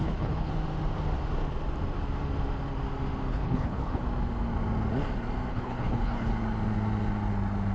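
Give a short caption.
2005 Honda CBR600RR's inline-four engine running through a decatted Yoshimura exhaust while the bike is ridden, its revs rising and falling through the bends.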